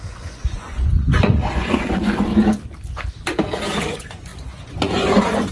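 A long-handled spatula stirring a thick brinjal-and-potato curry in a large aluminium pot: wet sloshing and scraping strokes that come in bursts about every second and a half, starting about a second in.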